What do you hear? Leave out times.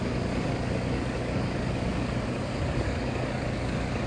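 Airport fire truck engine running steadily under load as it drives its water pump, with the hiss of spray.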